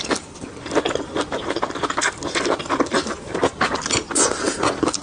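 Close-miked biting and chewing of a blistered green pepper (tiger-skin pepper): a dense run of small, irregular mouth clicks and crackles.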